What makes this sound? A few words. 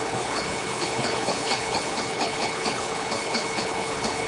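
slime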